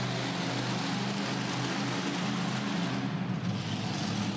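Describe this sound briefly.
Several monster truck engines running loudly together, their pitch shifting as they rev, echoing through an indoor arena.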